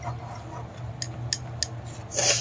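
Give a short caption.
Wire whisk clicking and scraping against a ceramic bowl while mixing flour and water into batter: light, irregular clicks over a low steady hum.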